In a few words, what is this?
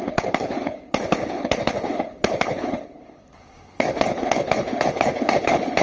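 rifle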